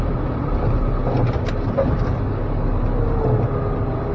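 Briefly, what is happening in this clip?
1987 Dodge Raider's 2.6-liter carbureted four-cylinder engine running steadily, heard from inside the cab as the truck moves through snow.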